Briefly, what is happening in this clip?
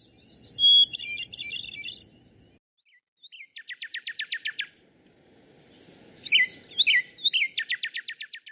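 Wild songbirds singing in five short cut-together stretches, each with a faint outdoor background that drops out in the brief gaps between them. A red-winged blackbird sings first and a northern cardinal comes later; several stretches end in quick, buzzy trills.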